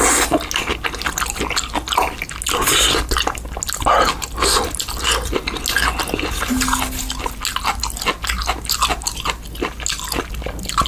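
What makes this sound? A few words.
eating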